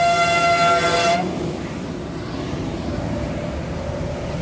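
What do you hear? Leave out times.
M62 diesel locomotive pulling away with its two-stroke V12 diesel working hard.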